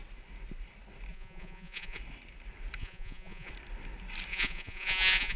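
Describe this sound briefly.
Snow hissing under a rider sliding downhill through deep powder, swelling and easing with each turn, over a steady low wind rumble on the microphone.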